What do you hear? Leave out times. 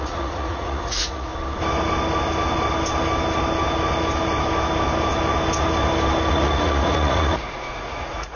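Conrail freight train rolling past, its boxcar wheels on the rails giving steady high squealing tones over a rhythmic low rumble.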